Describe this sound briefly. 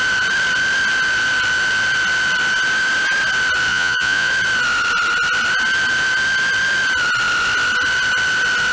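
FPV quadcopter's brushless motors and propellers giving a steady high-pitched whine, the pitch wavering up and down as the throttle changes.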